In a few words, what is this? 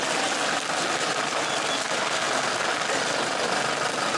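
engine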